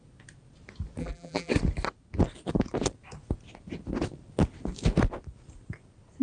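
Microphone being handled as it is passed from one speaker to the next: a run of irregular knocks, taps and rustles on the mic, the loudest a little past five seconds in.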